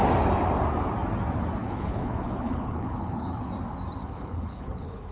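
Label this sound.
bird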